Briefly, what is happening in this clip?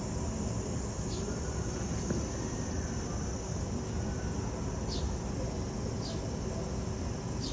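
Insects chirping.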